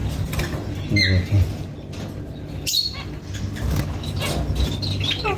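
Caged birds fluttering behind wire mesh, with a short chirp about half a second in and a sharper flutter about two and a half seconds in.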